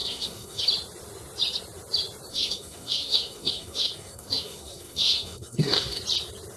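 House sparrow chirping: short single chirps repeated steadily about twice a second. A soft low thump comes a little past five seconds in.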